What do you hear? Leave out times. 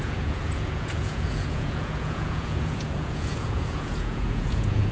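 Outdoor background noise.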